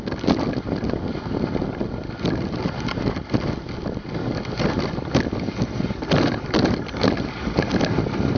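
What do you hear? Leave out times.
Dog sled running along a snowy trail: a steady rumbling hiss of the runners on the snow, with frequent small knocks and clicks from the sled as it travels.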